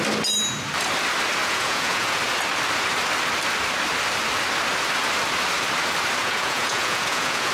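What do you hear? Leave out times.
Steady rain, an even hiss.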